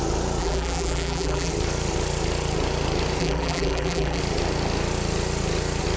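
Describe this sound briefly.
Honda GC160 single-cylinder engine driving a pressure washer pump, running steadily under load with the hiss of the water jet over it. The engine is surging, a fault the owner traces to the carburettor.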